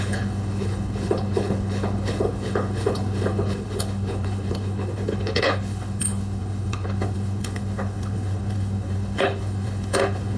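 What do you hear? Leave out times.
Scattered sharp clicks, knocks and rattles of plastic and metal parts being handled as a black plastic cover is worked loose and lifted off a generator's control panel, over a steady low hum.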